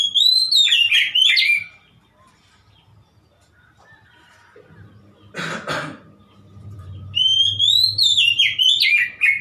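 Oriental magpie-robin singing two loud whistled phrases, the first at the start and the second about six and a half seconds in. Each phrase is a rising whistle breaking into quick falling notes. A brief noise comes about five and a half seconds in, between the phrases.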